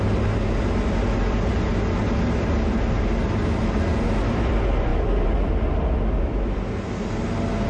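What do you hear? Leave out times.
Jet aircraft in flight, heard from inside the cockpit: a steady, loud noise of engine and rushing air.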